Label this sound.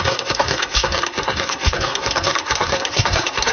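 stationary engine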